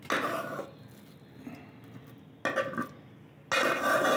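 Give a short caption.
Metal spoon scraping and clinking against a metal pot and a steel plate as thick semolina halwa is scooped out of the pot and spread on the plate. Irregular scrapes.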